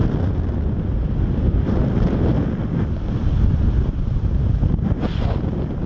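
Wind buffeting the camera microphone in the rushing air of a tandem parachute descent under an open canopy.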